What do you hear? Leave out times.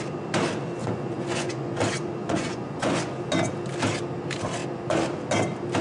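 Salad being chopped in a stainless steel bowl.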